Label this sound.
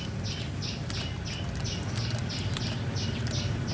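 chirping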